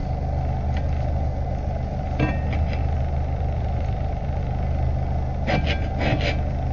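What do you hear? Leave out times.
Steady low hum, with a few short clinks and clatters of a utensil against a pan as the steak is checked.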